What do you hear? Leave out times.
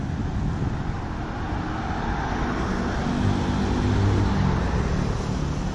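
Road traffic on a city street: cars, pickup trucks and motorbikes driving past one after another, the engine and tyre noise swelling and fading as each goes by.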